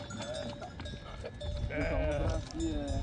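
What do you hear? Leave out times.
A mixed flock of sheep and goats bleating while crowding close.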